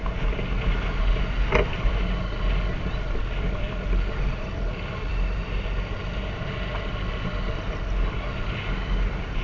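Dirt bike engine running steadily while riding a bumpy dirt track, mixed with wind noise, with one brief knock about one and a half seconds in.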